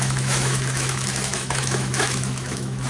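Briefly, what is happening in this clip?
Packaging crinkling and rustling in quick, irregular crackles as it is handled and unwrapped.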